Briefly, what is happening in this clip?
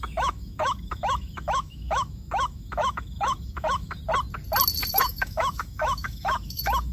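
White-breasted waterhen (ruak-ruak) call.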